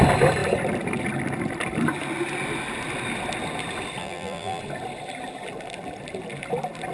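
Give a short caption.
Scuba diver's exhaled breath bubbling out of the regulator underwater.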